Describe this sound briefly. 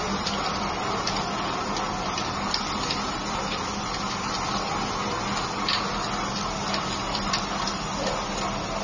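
Beaten egg frying in hot oil in a wok: a steady sizzle with scattered small pops and crackles.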